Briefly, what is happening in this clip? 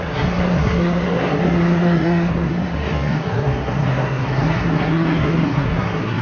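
A steady low mechanical drone over a bed of noise.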